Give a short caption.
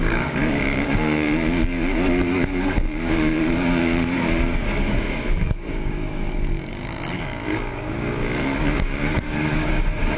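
Motocross bike engine heard close up from on board while racing, revving up in rising sweeps and dropping back again and again as the throttle is opened and closed.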